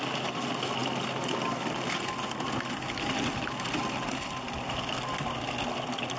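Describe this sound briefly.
Electric drive motors and gearing of a scratch-built 1:6 scale radio-controlled M113 model whining steadily as it drives, with no sound unit fitted yet. Its tracks crunch and click over gravel.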